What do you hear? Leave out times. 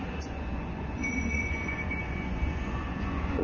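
Four-station bolt former (cold heading machine) running.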